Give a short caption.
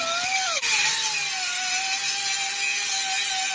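A power tool running, its whine dipping and recovering again and again as it is loaded.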